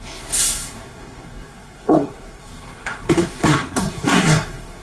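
Black plastic lid being fitted onto the steel mixing jug of a Silvercrest Monsieur Cuisine Connect kitchen machine: a sharp clack about two seconds in, then several dull clunks as it is seated and locked.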